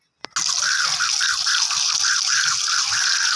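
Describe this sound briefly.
Running water splashing onto chopped potatoes in a plastic colander and onto chopped spinach in a steel bowl as they are rinsed by hand.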